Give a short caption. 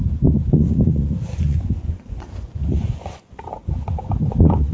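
Loud, irregular low rumbling on the microphone, rising and falling, with a few faint clicks.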